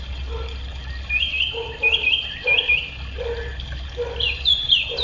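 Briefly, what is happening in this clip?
Birds chirping outdoors.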